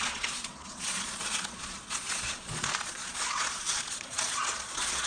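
Tissue paper crinkling and rustling as the pleated, folded layers of a paper flower are spread open by hand, in a run of short, uneven crackles.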